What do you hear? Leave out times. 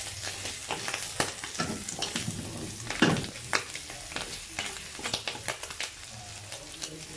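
Diced pork belly and minced garlic sizzling and crackling in oil in a non-stick wok, stirred and scraped with a wooden spatula.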